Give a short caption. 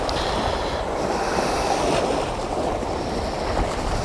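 Wind and waves washing at the shore.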